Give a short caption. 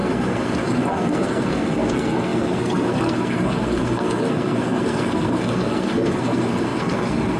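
Aquarium filtration water trickling and bubbling steadily, with many small pops and drips.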